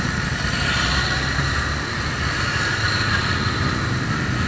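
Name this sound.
motorcycle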